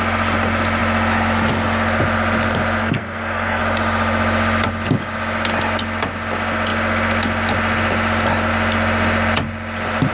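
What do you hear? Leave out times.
An engine running steadily at idle in the background, with scattered metallic clinks and knocks from a wrench and parts being worked on a snowmobile's suspension.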